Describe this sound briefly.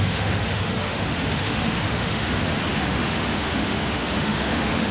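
Almond cracking and sieving line running: a steady machine hum under a dense, even rattle of almond shells and kernels moving over the steel sieves and channels.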